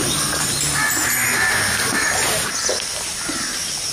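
Crows cawing faintly in the distance over a quiet outdoor background, with a few soft knocks and one sharp click about three seconds in.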